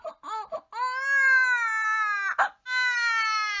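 A baby's voice: a few short babbling sounds, then two drawn-out cries, the first about a second and a half long and slightly falling, the second shorter, with a brief click between them.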